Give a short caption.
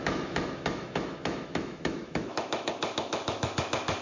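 An Anyang self-contained air power hammer with flat dies pounds a red-hot stainless-clad San Mai billet in a rapid, steady run of blows. This is the forge weld being set at welding heat.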